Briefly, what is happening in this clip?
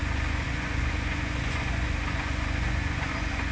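Radical RXC's engine idling steadily in neutral, a constant low running note with no revving.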